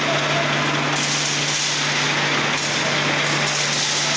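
Factory machinery running steadily: a constant motor hum under a dense, gritty rattling noise.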